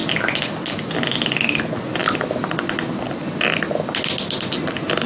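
Pool water lapping and splashing around bodies moved slowly through it, with scattered wet clicks and drips that cluster near the end.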